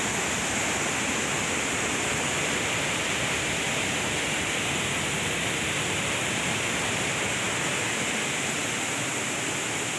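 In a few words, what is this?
waterfall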